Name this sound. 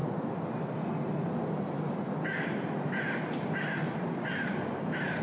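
crow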